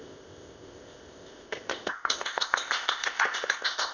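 The last chord of an acoustic guitar and fiddle dies away to a faint hush, then a little under halfway in, hand clapping starts: quick, sharp, evenly paced claps at about five or six a second.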